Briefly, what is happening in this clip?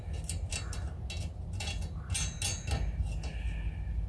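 Small clicks and light metal taps as a bolt and plastic spacer are fitted by hand into a pivot bracket of a CostWay two-seat patio glider's steel frame.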